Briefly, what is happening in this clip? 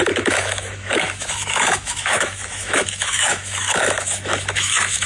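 Close-miked chewing of a mouthful of crushed ice.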